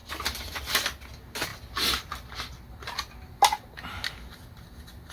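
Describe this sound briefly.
Hard plastic packaging of a diecast model truck being handled and opened: a run of sharp plastic clicks and crackles.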